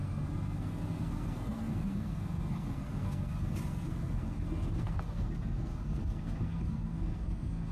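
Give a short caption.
Vehicle engine and road noise heard from inside the cab while driving, a steady low hum.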